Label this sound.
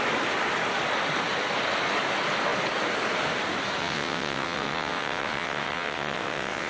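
ocean waves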